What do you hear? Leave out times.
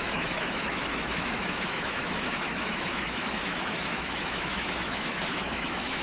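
Heavy rain pouring steadily onto pavement and soaked ground.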